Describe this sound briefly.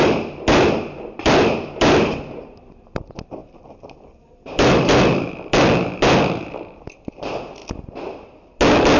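Semi-automatic pistol shots fired in quick strings of five to seven.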